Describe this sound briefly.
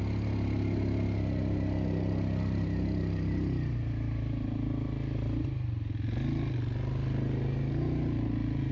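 Yamaha Grizzly ATV engine running steadily at low revs while the quad is ridden.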